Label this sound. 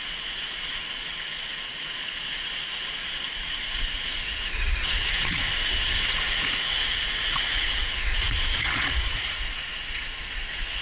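river rapids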